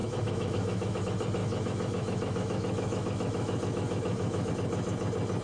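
A toilet refilling after a flush with a loud, steady hum. It is an abnormal noise from the plumbing.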